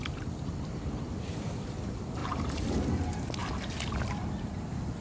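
Shallow, muddy canal water splashing and trickling as a person wades through it and scoops it with his hands, with a few short sharp splashes.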